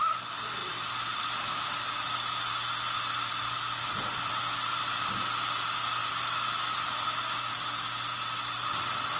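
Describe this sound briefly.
High-speed dental drill (air-turbine handpiece) whining at a steady high pitch while shaping a tooth for a crown, over a steady hiss.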